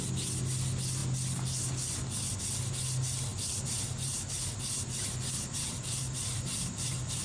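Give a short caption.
Horseweed hand-drill spindle spun between the palms and grinding into a soft-wood paint-stir-stick fireboard.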